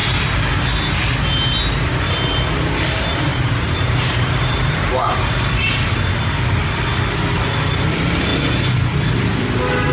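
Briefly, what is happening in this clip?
Steady low rumble of road traffic.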